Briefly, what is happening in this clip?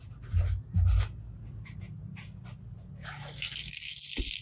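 Plastic toys and containers being handled: several bursts of rattling and crinkling.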